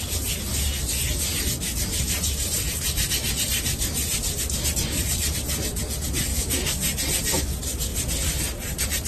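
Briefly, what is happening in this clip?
Fingers rubbing shaving lather into a full beard: faint, quick rubbing strokes.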